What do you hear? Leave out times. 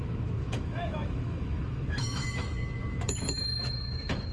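San Francisco cable car running along its tracks, a steady low rumble from the wheels and the cable in its slot, with passengers talking.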